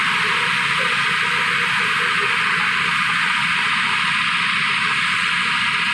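Loud, steady hissing noise played through a large outdoor DJ speaker system as it is tested, with the middle tones missing.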